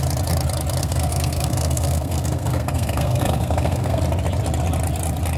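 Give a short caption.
Nissan Skyline C10 'Hakosuka' drag car, rated at 1200 hp, running at idle with a loud, steady, deep rumble from its exhaust as it creeps along at walking pace.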